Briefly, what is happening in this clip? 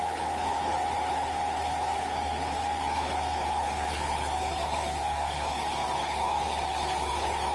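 Hino truck's diesel engine running under load at steady revs, a steady high drone over a low rumble.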